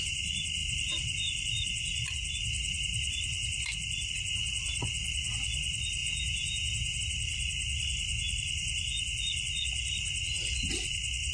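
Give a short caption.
A steady chorus of crickets and other night insects trilling without a break, with a few faint knocks now and then.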